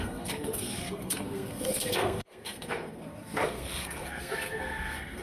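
Birds calling over faint outdoor background noise. The sound breaks off abruptly a little under halfway through, and a thin, high, steady tone is heard near the end.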